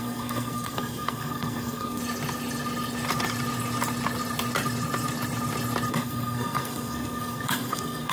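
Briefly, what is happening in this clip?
Scattered small clicks and taps as a screwdriver works screws out of the plastic gearbox of a Big Mouth Billy Bass singing fish, with hands handling the plastic parts, over a steady faint hum.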